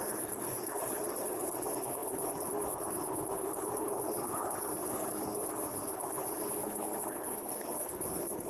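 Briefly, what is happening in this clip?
High-pitched insect chirping in fast, steady pulses, over a steady faint background rumble.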